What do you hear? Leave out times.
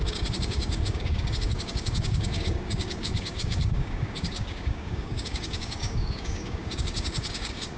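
Dry, rapidly pulsing animal chirring throughout.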